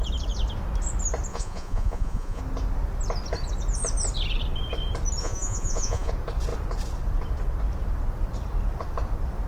09:31 Berlin, Alt-Friedrichsfelde, Dreiecksee - train junction, pond ambience